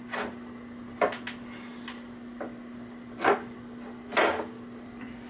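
Irregular sharp clicks and taps of small plastic and metal parts being handled on a workbench, about seven in all, the loudest about four seconds in, over a faint steady hum.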